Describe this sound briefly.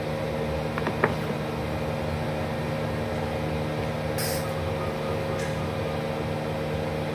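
MIG welding arc on steel, fed with solid copper-coated wire at raised amperage.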